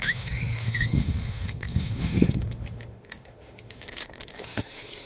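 Irregular scraping and rustling with scattered sharp clicks as a hooked spotted bass is reeled in and landed by hand from the bank: rod, reel and handling noise, quieter around the middle.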